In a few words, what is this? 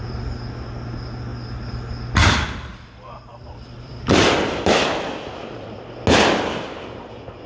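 fireworks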